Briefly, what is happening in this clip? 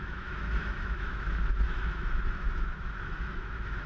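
Wind buffeting a GoPro's microphone while cycling through city traffic.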